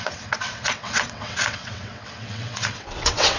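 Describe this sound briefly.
Chef's knife chopping a shallot on a plastic cutting board.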